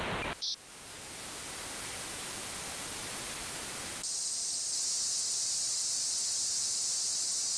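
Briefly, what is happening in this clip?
Software-defined radio receiver's audio output hissing with static as it is retuned across L-band Inmarsat satellite signals.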